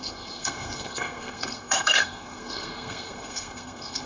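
Hands working in a plastic grow bag of compost while planting seedlings: soft rustling and small clicks, a sharp click about half a second in, and a louder quick run of clicks about two seconds in.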